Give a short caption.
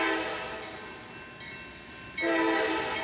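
CSX freight locomotive's multi-note air horn blowing a series of blasts as the train approaches.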